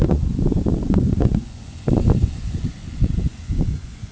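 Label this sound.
wind noise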